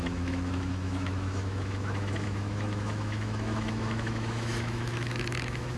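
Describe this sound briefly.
Car engine running as the vehicle drives over a rough dirt road, with road noise. The engine note creeps slowly up.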